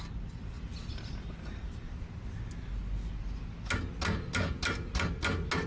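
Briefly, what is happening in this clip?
Hammer striking metal as the rear brake pads' retaining pin is driven back into the caliper.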